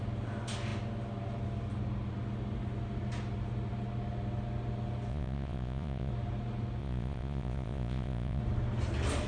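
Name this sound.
elevator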